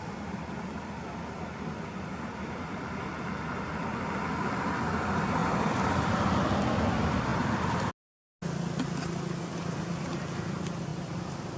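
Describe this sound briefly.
Road traffic: vehicles passing on a paved road.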